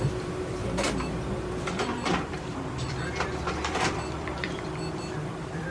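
Handling noises on a veterinary exam table: about five sharp clicks and knocks, the loudest about four seconds in, over a steady low hum.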